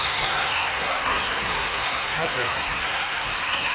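Large arena audience applauding and cheering, with voices shouting through a steady wash of clapping.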